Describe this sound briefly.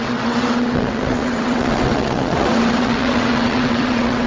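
Electric motor and propeller of a Mako FPV flying wing, heard through its onboard camera: a steady droning hum that steps up and down in pitch as the throttle changes, over heavy wind rush.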